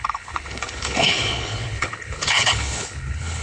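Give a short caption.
Scattered plastic clicks and knocks from a truck dash switch panel being handled and offered up to its opening in the dash, over a low rumble of handling noise.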